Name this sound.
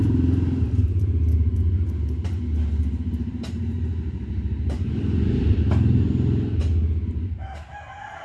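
rooster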